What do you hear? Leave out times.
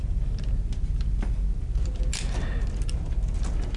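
Small scattered metal clicks and ticks of an Allen key turning screws into a paintball pistol's folding stock assembly.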